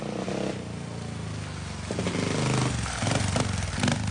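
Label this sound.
motorcycle engine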